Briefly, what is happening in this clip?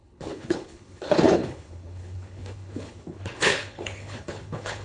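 Small cardboard boxes of prepainted plastic miniatures being handled: irregular rustling, sliding and knocks as a box is pulled from the case and opened, with something loose shifting inside, a figure whose feet have broken off its base.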